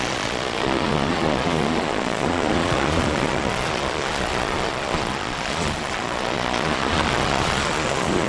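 Whitewater rapid rushing and splashing close around a kayak as it runs the drop, louder in the middle, with spray hitting the boat's camera microphone.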